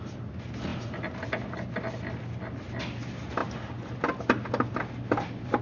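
Paper towels rustling and rubbing as a gloved hand wipes around a UTV engine's oil filter mount, with scattered small clicks and taps. A steady low hum runs underneath.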